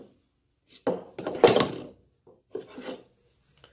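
Plastic drinking cups being handled and cleared off a countertop, knocking and rubbing against each other and the counter. A cluster of knocks starts about a second in and lasts about a second, and a shorter one follows near the end.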